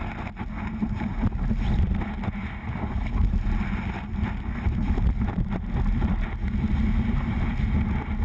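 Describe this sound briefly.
Snowboard sliding and carving over snow, a steady rumble and hiss from the board with wind buffeting the board-mounted camera's microphone.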